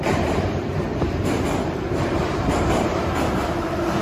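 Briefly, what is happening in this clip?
Subway train passing close by in the tunnel: a loud, steady rumble.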